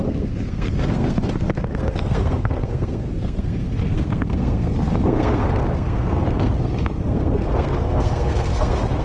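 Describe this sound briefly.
Wind buffeting the microphone of a mountain biker's on-board camera during a fast descent, over tyre noise and the bike rattling across rough trail.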